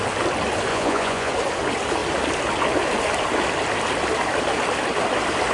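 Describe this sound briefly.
Small rocky creek running steadily, water rushing over stones and through a gold-panning sluice box set in the current.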